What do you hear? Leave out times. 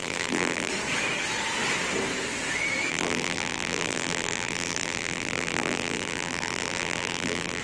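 Several radio-controlled stadium trucks racing round a dirt track: a steady wash of motor and tyre noise, with thin motor whines rising and falling as trucks pass.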